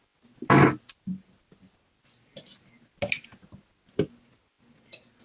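Sparse clicks of a computer keyboard and mouse heard over a video call, with one short louder burst about a second in.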